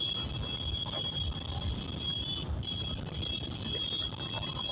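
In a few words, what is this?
motorcycle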